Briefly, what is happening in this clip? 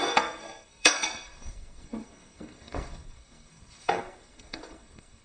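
Kitchen handling sounds: a ceramic plate and cutlery knocked and set down on a countertop, a string of scattered clicks and knocks.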